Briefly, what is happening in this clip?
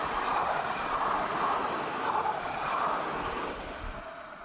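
Light-rail train passing close by on its rails.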